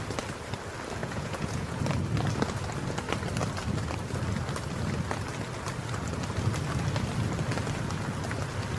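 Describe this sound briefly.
Steady rain, with many individual drops ticking on a hard surface.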